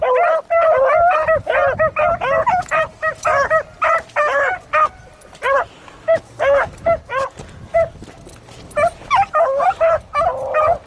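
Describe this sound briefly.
A pack of beagles baying on a rabbit's scent trail: many overlapping yelping, howling hound voices giving tongue as they run the track.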